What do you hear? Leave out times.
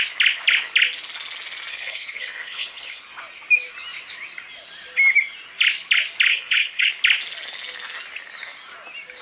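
Songbirds singing at dawn.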